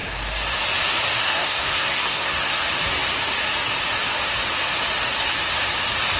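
Steam venting with a loud, steady hiss from the top of the boiler of White Pass & Yukon 192, a 1943 Baldwin-built 2-8-2 steam locomotive standing with steam up.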